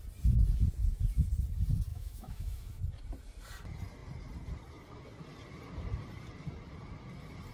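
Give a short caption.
Damp cloth wiping sanding dust off a painted wooden tabletop.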